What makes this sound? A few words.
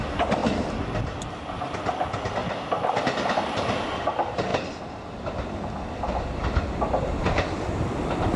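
train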